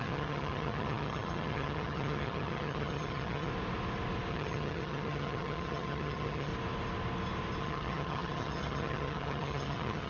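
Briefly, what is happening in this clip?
Steady, loud din of a ship's engine room: running diesel machinery with a fast rattling clatter and a constant hum.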